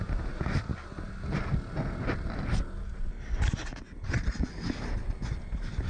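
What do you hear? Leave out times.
Steady low hum of a running motor on a small boat, with many irregular knocks and bumps as the camera is handled and moved.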